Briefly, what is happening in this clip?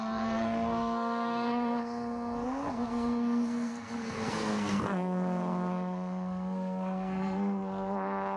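Peugeot 205 rally car's engine driven hard on a tarmac stage, its note climbing and falling with throttle and gear changes.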